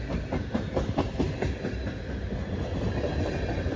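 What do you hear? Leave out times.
Freight train of tank cars rolling past close by: wheel rumble and the clickety-clack of wheels over rail joints.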